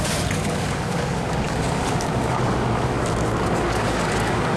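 Steady low outdoor rumble of wind on the microphone and road traffic, with a few faint clicks.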